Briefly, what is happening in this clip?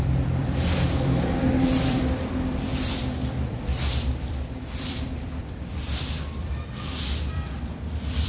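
Soft broom sweeping dry leaves across outdoor ceramic tiles.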